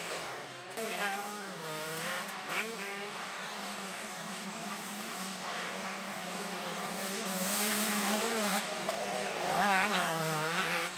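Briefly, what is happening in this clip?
125 cc two-stroke motocross bikes revving hard, the engine pitch climbing and dropping again and again with throttle and gear changes.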